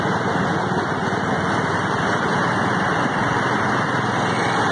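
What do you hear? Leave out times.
Steady engine and road noise from a moving vehicle in traffic.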